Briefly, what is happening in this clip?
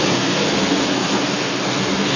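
Hornby Dublo 2-6-4 tank locomotive and its freight wagons running on three-rail tinplate track: a steady rattling rumble of wheels on the rails, with a faint motor hum.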